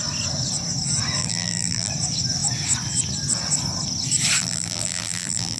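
Insects calling in the grass: a steady high-pitched trill, with another insect chirping over it about three to four times a second.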